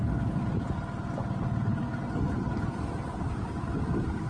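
Steady low rumble of a boat motor running at low speed, with a faint steady hum above it.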